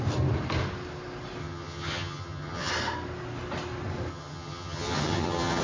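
Kitchen oven door opened with a sharp clack about half a second in, followed by quieter scraping and shifting of a pan on the oven rack to make room, over a faint steady hum.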